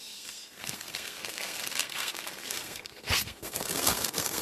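Plastic bags crinkling and rustling as they are handled, with a sharper crackle a little over three seconds in.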